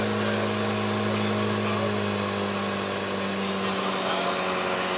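Lake Renegade 250 amphibian's engine and propeller droning steadily, heard from inside the cabin on the approach to a water landing. About four seconds in, the low hum weakens.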